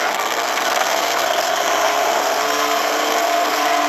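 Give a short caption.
Suzuki RMX250S 250cc single-cylinder two-stroke engine running steadily as the bike rides along, heard from a handlebar-mounted camera over a constant rush of wind and road noise.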